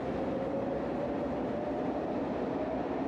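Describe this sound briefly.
Milan Metro Line 2 ET245 train running at an underground platform, a steady rumble of wheels and motors throughout.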